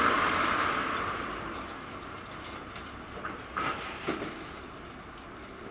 Leipzig-Halle Cargo Airport
cargo airport, Leipzig, Halle, military cargo flights, Background Listening Post
Schkeuditz, Germany, 11 August 2010